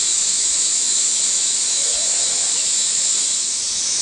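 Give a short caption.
Steady high-pitched insect chorus, with a few short bird calls in the first part and two sharp taps of a kitchen knife on a wooden cutting board in the later part.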